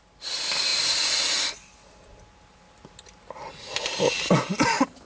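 Loud breathy hiss of a big vape hit, lasting about a second from half a second in. Near the end come brief voice sounds.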